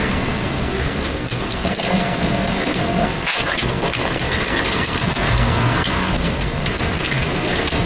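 A hand speed wrench with a socket spinning in the valve cover bolts of a 5.3L LS V8: scattered light metallic clicks and ticks over a steady background hiss.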